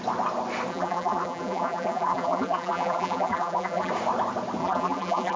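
Dry ice bubbling in a bowl of water: a faint, continuous gurgle of many small irregular pops.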